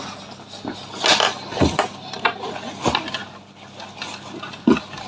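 Scattered light knocks and clicks of objects being handled, the loudest about half a second in and another near the end.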